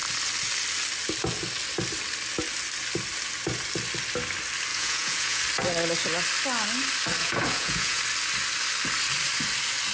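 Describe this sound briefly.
Cod pieces and chopped onions and peppers frying in a nonstick pan, a steady sizzle throughout.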